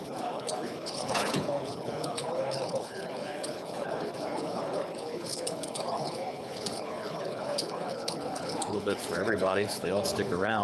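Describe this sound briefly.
Card-room background: a steady murmur of players' and dealers' voices, with scattered clicks of poker chips.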